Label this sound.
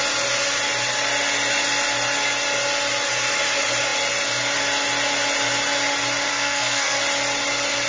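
hair dryer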